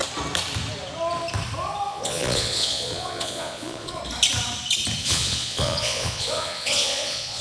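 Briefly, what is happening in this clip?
A basketball bouncing on a hardwood gym floor during play, mixed with players' shouts. A long, loud shout that falls in pitch opens the stretch, and scattered calls follow.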